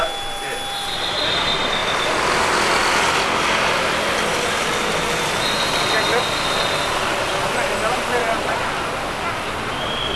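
Steady noise of motor vehicles running close by, with scattered voices of people talking.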